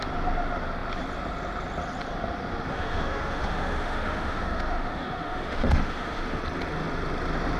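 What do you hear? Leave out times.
Onboard sound of an indoor rental kart racing: its engine runs hard, pitch rising and falling with the throttle through the corners, over a low rumble.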